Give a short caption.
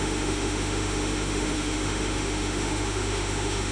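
Subaru BRZ's newly installed flat-four engine idling steadily on its first run after the swap.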